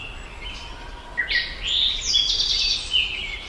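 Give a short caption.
Several small birds chirping and calling in overlapping bursts, with quick rattling trills now and then and a couple of short level whistles.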